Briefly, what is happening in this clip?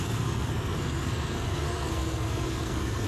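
A train rolling past close by: a loud, steady rumble of wheels on rails.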